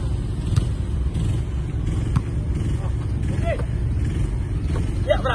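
A volleyball struck once with a sharp smack about two seconds in, over a steady low rumble. Players' short calls come in near the end.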